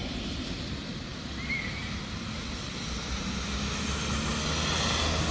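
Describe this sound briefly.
Road traffic.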